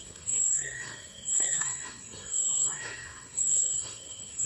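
A high-pitched chirp repeating evenly about once a second, like an insect calling, with faint clinks of a wire whisk stirring cake batter in a glass bowl.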